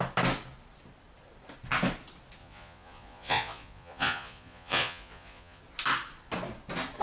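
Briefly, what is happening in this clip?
Metal tin of hockey cards being handled and opened on a glass counter: a string of irregular sharp clicks, taps and clatters of the lid and the tin.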